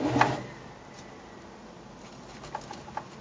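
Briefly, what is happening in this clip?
Wires and the plastic chassis of an opened robot vacuum being handled: two short bursts of rustling and scraping.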